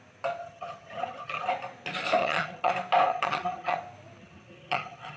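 Metal spoon scraping and knocking against a pan as ginger-garlic paste is spread through hot oil. The scrapes are short and irregular, busiest around the middle.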